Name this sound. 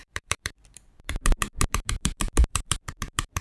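nippers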